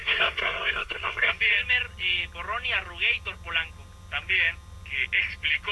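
A man's voice speaking Spanish over a narrow, tinny telephone line: a phone interview played back from a radio broadcast.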